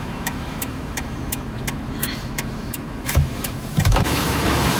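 Toyota 4Runner's turn-signal flasher ticking steadily, about three clicks a second, heard inside the cab. Near the end come a few thuds and a loud bang as the driver's door is shut.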